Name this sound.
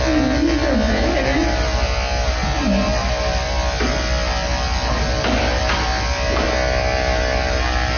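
hair clippers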